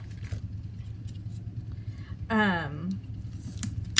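Plastic wrapping on a pack of envelopes crinkling and rustling as it is handled, with a sharp crackle near the end. A short wordless hum from a woman about two and a half seconds in.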